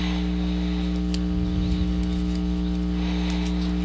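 Steady electrical mains hum, a low buzz with many overtones, running throughout. A few faint small clicks sound over it.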